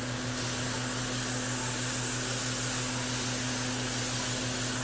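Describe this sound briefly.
Small airbrush compressor running with a steady hum, under the even hiss of air and paint spraying from a gravity-feed airbrush.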